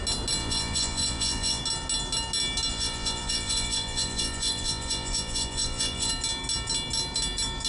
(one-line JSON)
{"title": "Canal St. Metra crossing, south side of tracks - Metra commuter train passes by", "date": "2009-08-21 17:40:00", "latitude": "41.89", "longitude": "-87.64", "altitude": "179", "timezone": "America/Chicago"}